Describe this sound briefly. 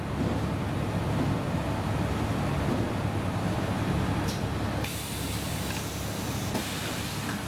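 Semi-automatic toilet paper roll packing machine running: a steady machine hum with a few clicks and hissing bursts.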